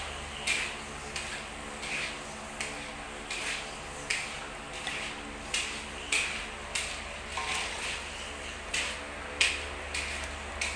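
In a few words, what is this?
spatula and wok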